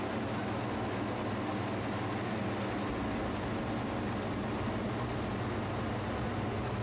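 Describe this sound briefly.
Steady, loud mechanical drone of commercial kitchen fans, with a low hum under an even rush of air.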